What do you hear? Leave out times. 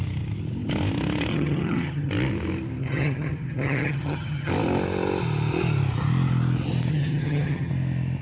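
Motocross motorcycle engines revving on a dirt track, the pitch rising and falling as the throttle opens and closes.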